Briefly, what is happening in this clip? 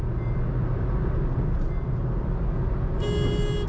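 In-cabin drone of a Honda City's 1.5-litre i-VTEC four-cylinder petrol engine and tyres at steady highway cruising speed, a low rumble.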